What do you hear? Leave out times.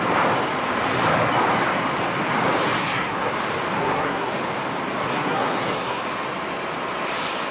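Jet engines of a StarFlyer Airbus A320 as it rolls along the runway.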